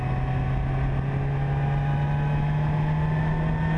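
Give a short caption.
Motorcycle engine running at cruising speed, heard up close from the riding bike.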